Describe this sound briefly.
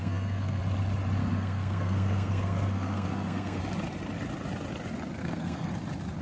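Tractor engine humming steadily in the cab. After a cut, a tractor pulls a stalk chopper through corn stalks.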